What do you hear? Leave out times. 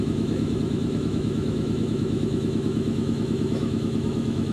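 Wakayama Electric Railway 'Ichigo' 2270-series electric train standing at the platform, its underfloor auxiliary machinery running with a steady, fast-pulsing hum.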